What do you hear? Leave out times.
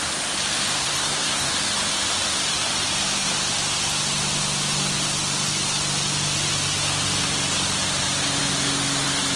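Water cascading in sheets over a stone fountain wall into a rocky pool.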